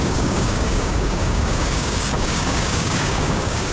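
Wind buffeting the microphone over the steady rush of water under a windsurf board moving through surf.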